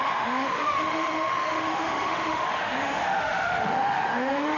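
Rally car spinning donuts on tarmac: the engine revs up and down in repeated sweeps, held at high revs in between, over the hiss of skidding tyres.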